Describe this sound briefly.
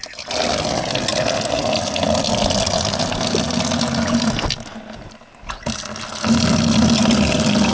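Water from an outdoor tap running into a plastic bucket as it fills.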